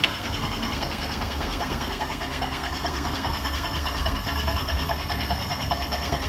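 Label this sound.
model locomotive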